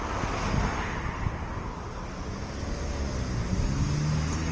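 Road traffic at an intersection: tyre noise from a passing car swells about half a second in, then the engine hum of a small sedan rises near the end as it drives close past.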